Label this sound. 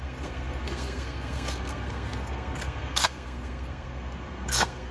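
welding arc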